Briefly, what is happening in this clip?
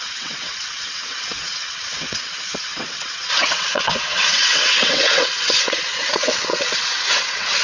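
A steak sizzling in a frying pan over a wood fire in a brick stove, with sharp pops breaking through the steady hiss.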